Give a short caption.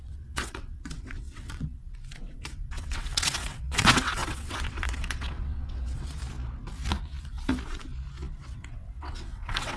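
Plastic file folders and papers rustling and crinkling as they are handled and pushed into a desk drawer, in irregular bursts with a few light knocks.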